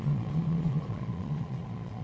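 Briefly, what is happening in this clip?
Cummins ISL9 inline-six diesel of a NABI 40-foot transit bus, heard from on board, pulling under load.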